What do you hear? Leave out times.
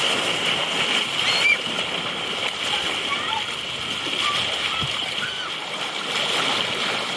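Churning, splashing water of an outdoor pool's rapids channel: a steady rush of turbulent water with splashes close to the microphone, which sits at the water's surface.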